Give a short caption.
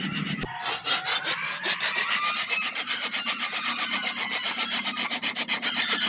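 A curved hand pruning saw cutting through a thick bougainvillea trunk in quick, even back-and-forth strokes.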